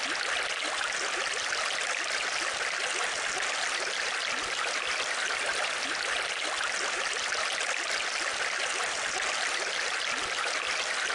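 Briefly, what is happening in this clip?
Aquarium bubbling: a steady, unchanging stream of bubbles in water, a dense patter of tiny pops with the odd short rising blip.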